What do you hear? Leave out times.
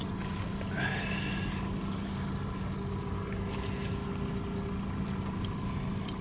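A fishing boat's outboard motor running steadily at trolling speed, a low even hum.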